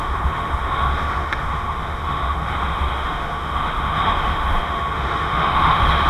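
Wind rumbling unevenly over a helmet-mounted camera's microphone on a moving bicycle, under a steady hiss of riding noise.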